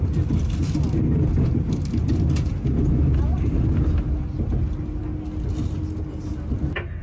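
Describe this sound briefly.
Class 220 Voyager diesel-electric train heard from inside the carriage as it gets under way.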